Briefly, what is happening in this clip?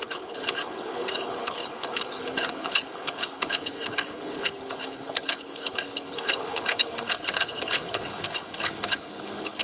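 Fast, dense clicking and grating of metal on metal as Knipex Cobra pliers turn a badly rusted, nearly eaten-away tie rod end nut off its threads.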